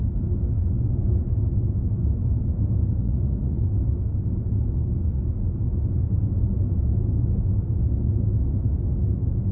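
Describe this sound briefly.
Steady low rumble of a car driving at road speed: tyre, road and engine noise with no change in pace.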